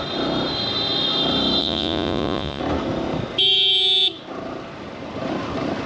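Yamaha R15 single-cylinder motorcycle engine running amid street traffic, with a loud vehicle horn sounding for under a second about three and a half seconds in.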